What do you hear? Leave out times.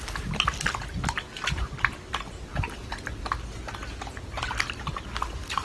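A Dalmatian lapping at the water's edge.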